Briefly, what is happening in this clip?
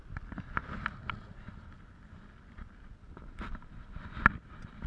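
Muffled handling noise heard through a GoPro's sealed waterproof housing: a dull rumble with scattered clicks and knocks as the camera is jostled while fishing line and hook are handled, a few sharper clicks standing out.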